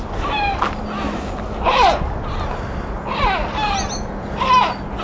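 Gulls calling in alarm overhead, about five harsh calls that slide down in pitch, roughly a second apart. They are agitated by a person near them.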